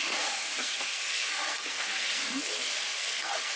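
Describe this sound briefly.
Chicken pieces sizzling in hot oil in an iron wok, stirred with a wooden spatula that scrapes and knocks against the pan over and over.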